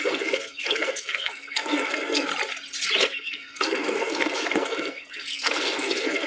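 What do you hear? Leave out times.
Water running from an outdoor tap and splashing.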